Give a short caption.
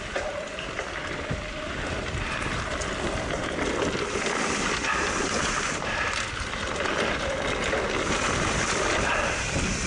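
Mountain bike riding fast down a dirt singletrack: wind rushing over the microphone over the rumble of tyres on dirt and dry leaves, with sharp clicks and rattles from the bike.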